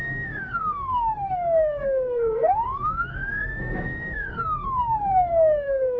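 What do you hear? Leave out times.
Police car siren on a slow wail.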